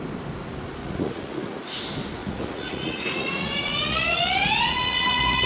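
R188 subway train's electric traction motors whining as it pulls out and accelerates: the whine rises in pitch and levels off about four and a half seconds in, over the low rumble of the wheels on the elevated track. A short burst of air hiss about one and a half seconds in.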